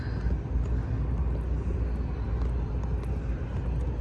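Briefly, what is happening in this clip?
A steady low outdoor rumble with a faint constant hum underneath.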